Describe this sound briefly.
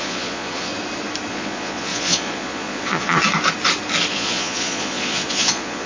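Kitchen knife cutting meat from a tuna collar on a wooden cutting board.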